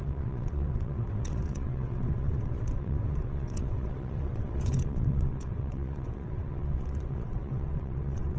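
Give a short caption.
Road noise inside a moving car's cabin: a steady rumble of engine and tyres at cruising speed, with small rattles and ticks scattered throughout.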